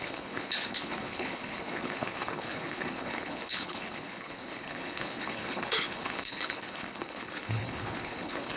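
Braised hairtail with radish simmering in a wok, a steady bubbling hiss, as minced garlic in water is spooned over it; a metal spoon clinks several times against the bowl and the pan.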